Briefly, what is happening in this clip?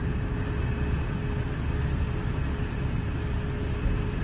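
Fire truck engines running steadily, a droning hum held over a low rumble.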